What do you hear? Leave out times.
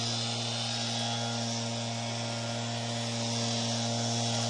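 Gas backpack leaf blowers running steadily.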